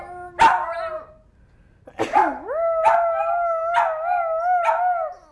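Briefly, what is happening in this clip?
Small dog howling in long calls with a wavering pitch, one after another, broken by a few short, sharp barks.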